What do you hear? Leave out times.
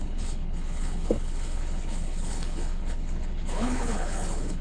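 Quilted nylon jacket rustling as it is handled and folded, with its zipper and a few light clicks, over a steady low hum.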